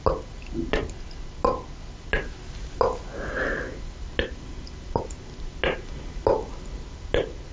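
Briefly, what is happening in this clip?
Slow ASMR mouth sounds made right at the microphone.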